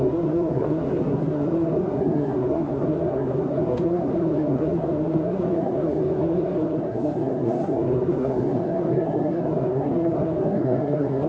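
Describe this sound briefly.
Steady cabin drone of an Airbus A330-300 in cruise, the even rush of engines and airflow with a low steady hum.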